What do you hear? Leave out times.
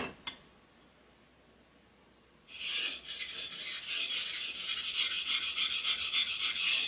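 A wet whetstone scrubbed back and forth against a coarse flattening stone to true its face.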